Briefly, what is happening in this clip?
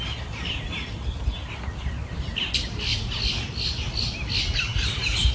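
Birds singing in several bouts of quick, repeated chirps, over a low steady rumble.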